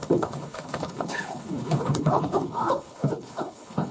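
Low, muffled voices murmuring under their breath, with scattered clicks as the keys of a push-button desk phone are pressed.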